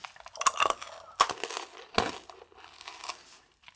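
Close-up crunching of a Vidal Blue Ghost gum-filled candy ball between the teeth: several sharp cracks with lighter crackling in between, the loudest about one and a half and two seconds in.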